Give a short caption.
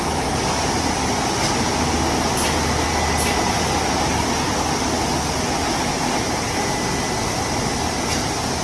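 Emme Elle LBAS high-gloss polishing machine running with a steady mechanical noise as its rotating, oscillating polishing rollers work over the table.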